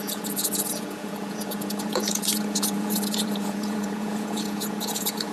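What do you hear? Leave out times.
Close handling sounds of a wool dauber rubbing acrylic sealer into a leather holster, with scattered sharp clicks and taps as the leather and tools are handled. A steady low hum runs underneath.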